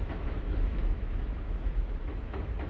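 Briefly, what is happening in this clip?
Southern 4501 steam locomotive's passenger train rolling across a steel bridge: a steady rumble with faint wheel clicks, slowly fading as it moves away.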